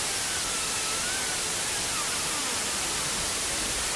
This Sound I Create This In Audacity
hi
Radio, Noise, Sound, Static, Hurricane, Warning